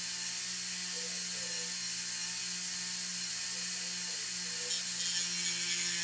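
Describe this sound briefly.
Dremel rotary tool running at high speed with a 199 cutter bit, a steady whine throughout.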